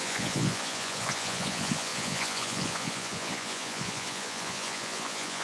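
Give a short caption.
Heavy-rain runoff rushing down a steep hill as a shallow, churning torrent: a steady rushing and splashing of water.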